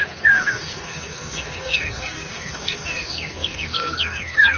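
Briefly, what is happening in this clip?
Birds calling.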